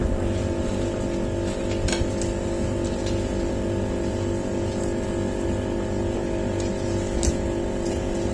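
A steady hum of several fixed tones, with a couple of faint light clicks from a spatula against a glass mixing bowl as thick cake batter is folded.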